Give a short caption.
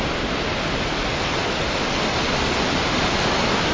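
Ocean waves breaking and washing onto a sandy beach in a continuous surf wash that swells and eases.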